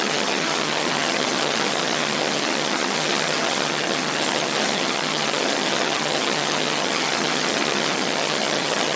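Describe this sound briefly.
Entrance Cascade, a waterfall in high flow, pouring through a narrow rock gorge: a steady, unbroken rush of falling water.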